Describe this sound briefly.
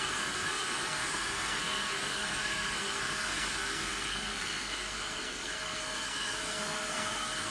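Roborock S55 robot vacuum running steadily: the even hiss of its suction fan with a faint high whine over it.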